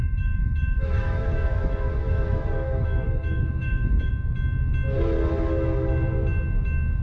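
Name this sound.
train horn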